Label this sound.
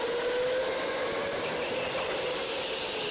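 go-kart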